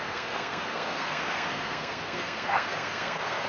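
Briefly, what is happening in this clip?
Canal passenger boat speeding past.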